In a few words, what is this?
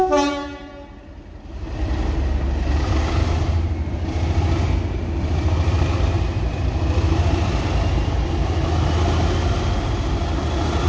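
diesel locomotive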